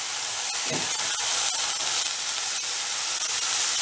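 Beef burger patty sizzling over high heat in a non-stick frying pan: a steady hiss with scattered small crackles and pops.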